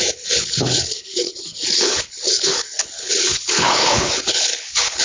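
Irregular scratchy rubbing strokes, about seven of them, with short breaks in between.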